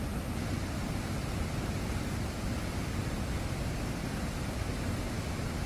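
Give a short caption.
Waterfall's rushing water.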